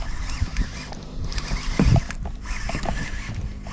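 Sweatshirt sleeve rubbing and brushing against a chest-mounted camera's microphone as the angler's arm swings with the rod, with a louder low bump about two seconds in.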